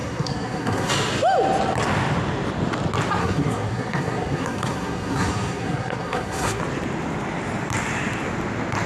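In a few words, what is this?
basketball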